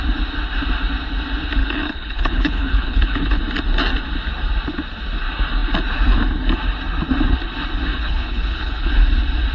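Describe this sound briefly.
A dog sled moving over a packed snow trail: a steady hiss and rumble from the runners on the snow, with a few sharp clicks from the sled. Wind buffets the microphone.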